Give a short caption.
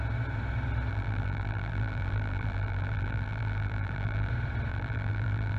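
Piper J-3 Cub's engine and propeller running steadily in flight, heard from inside the cockpit.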